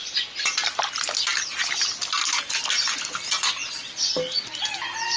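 Stainless-steel bowls and plates clinking and knocking against each other in a run of sharp clicks while vegetables are washed, with birds chirping briefly near the end.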